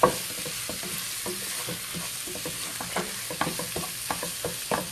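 Wooden spatula stirring and scraping sliced onions and spices around a frying pan, with irregular knocks against the pan over a faint sizzle of frying.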